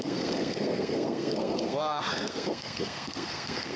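Muddy rainwater stream rushing strongly into the sea, with wind buffeting the microphone. The rushing is loudest for the first two seconds, then fainter.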